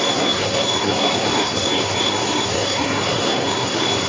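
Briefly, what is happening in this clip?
Steady roar of power-plant machinery heard from inside the control room.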